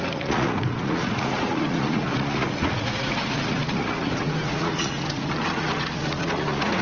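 High-reach demolition excavator's diesel engine running steadily while its boom tears at a building, with concrete breaking and debris falling.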